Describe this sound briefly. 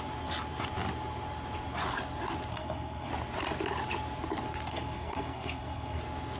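Cardboard packaging and a small die-cast subway-car model being handled: scattered clicks, taps and short rustles.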